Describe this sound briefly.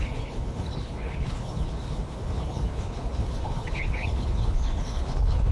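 Small birds chirping over a low background rumble.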